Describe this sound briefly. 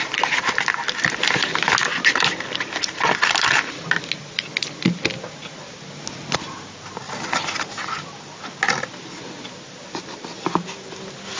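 An e-reader's cardboard box and its packaging being handled by hand.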